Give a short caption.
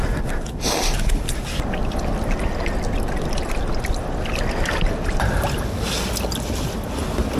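Wind rumbling on the microphone over wash from the sea on a rocky shore.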